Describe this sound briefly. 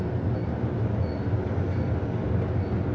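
High-speed elevator car travelling in its shaft.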